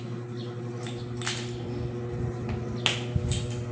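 Plastic magnetic building-toy rods and balls snapping together and knocking, heard as several sharp clicks, the loudest about three seconds in, over a low steady hum.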